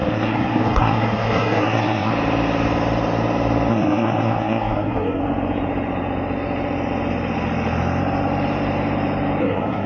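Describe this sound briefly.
A steady motor drone with a low hum.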